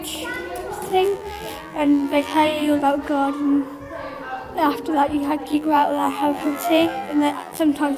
Efford Walk Two: Going to church - Going to church
Plymouth, UK